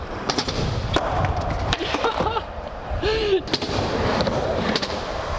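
Skateboard wheels rolling steadily over skatepark ramps, broken by several sharp clacks of the board hitting the ramp.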